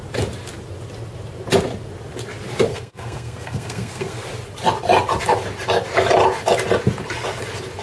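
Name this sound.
man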